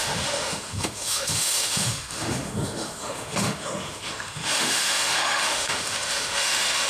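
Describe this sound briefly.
A soap-soaked sponge squeezed over and over by hand in thick suds, a burst of wet squelching and bubbly fizz with each squeeze.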